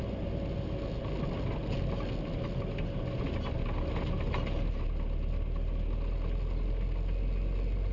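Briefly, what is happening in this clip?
Truck engine running while driving, heard from inside the cab: a steady low drone with road noise.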